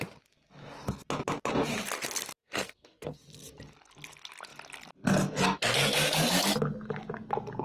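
A run of milkshake-making sounds. First a plastic ice-cream cup is handled and milk pours into a plastic blender jar over chocolate pieces. A bit over halfway in, a blender runs briefly, the loudest part with a low motor hum. Near the end, thick chocolate milkshake pours into a glass.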